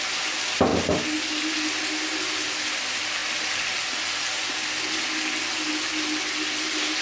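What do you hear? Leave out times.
Salmon fillets shallow-frying in vegetable oil in a grill pan over medium-low heat: a steady sizzle.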